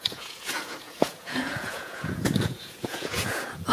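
Footsteps scuffing through soft sand, with breathing close to the microphone.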